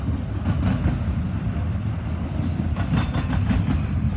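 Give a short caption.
Double-stack intermodal well cars of a freight train rolling past: a loud, steady low rumble of steel wheels on the rails.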